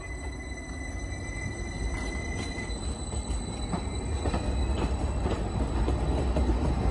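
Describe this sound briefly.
Greater Anglia Stadler FLIRT bi-mode multiple unit pulling away and accelerating past.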